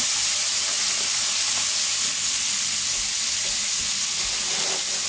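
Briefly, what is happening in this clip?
Prawns sizzling in hot oil in a non-stick frying pan, a steady hiss. Several short scrapes come through as they are stirred around the pan with a silicone spatula.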